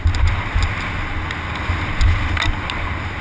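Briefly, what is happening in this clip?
Wind buffeting the microphone of a helmet-mounted camera on a fast mountain-bike descent, mixed with the tyres rumbling over a wet dirt trail and frequent knocks and rattles from the bike over rough ground.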